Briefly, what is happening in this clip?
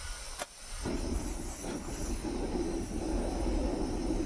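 Knocks and clinks of a metal camping kettle and stove being handled on a table.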